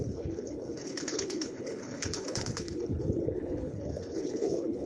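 A flock of domestic pigeons cooing, many voices overlapping into a continuous low murmur, with scattered light clicks between about one and three seconds in.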